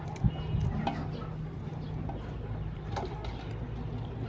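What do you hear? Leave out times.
Kitchen scissors snipping through mantis shrimp shells over a metal basin of water, with knocks and clicks of handling.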